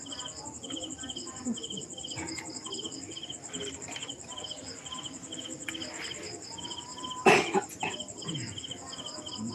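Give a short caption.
Night insects chirping.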